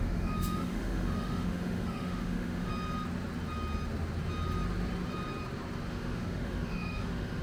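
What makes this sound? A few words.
reversing alarm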